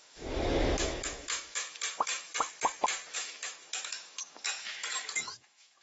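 Wire balloon whisk beating yogurt and sugar in a glass bowl: quick clicks of the wires against the glass, about four or five a second, with wet plopping from the thick yogurt.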